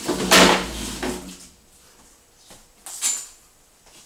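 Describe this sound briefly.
Flat-pack kitchen cabinet panels being handled and moved.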